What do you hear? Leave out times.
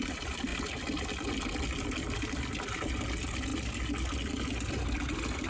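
A stream of water pouring steadily from a spout into a tub of bathwater, splashing on the surface.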